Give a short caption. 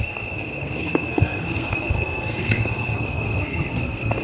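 Night insects trilling in one steady high unbroken tone, with a few faint clicks.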